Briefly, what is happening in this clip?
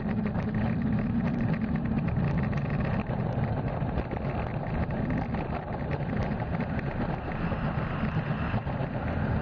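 Hopkins-built steel looping roller coaster train running through its elements at speed, heard from the front seat. The wheels make a loud, steady rumble on the steel track, mixed with wind rushing over the microphone.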